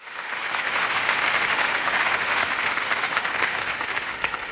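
Concert audience applauding: dense clapping from many hands that starts suddenly and thins into separate claps near the end.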